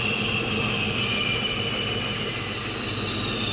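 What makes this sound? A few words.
bandsaw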